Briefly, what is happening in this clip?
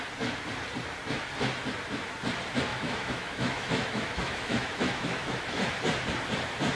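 C&O 1309, a 2-6-6-2 articulated Mallet steam locomotive, working steam with a fast, regular beat of exhaust chuffs and a steady hiss of steam. It grows louder as it approaches.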